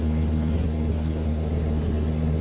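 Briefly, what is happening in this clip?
Cockpit noise of a Mooney M20J 201 in flight: its four-cylinder Lycoming IO-360 engine and propeller drone steadily. The drone holds a deep hum with several steady tones above it, unchanged throughout.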